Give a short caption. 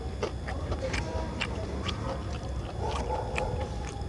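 A man chewing and smacking his lips as he eats rice and fried fish by hand, with short, sharp mouth clicks scattered throughout.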